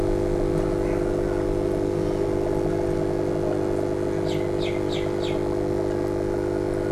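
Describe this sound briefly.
Electric aquarium air pump humming steadily, feeding the airline of a bottle brine shrimp hatchery.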